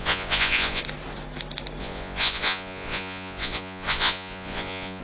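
Cooked crab shell cracking and snapping as the body is pulled apart by hand: a string of sharp, irregular clicks and cracks.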